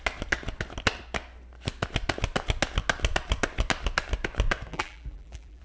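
A tarot deck being shuffled by hand: a rapid run of crisp card clicks, with a short pause about a second in, stopping about four and a half seconds in.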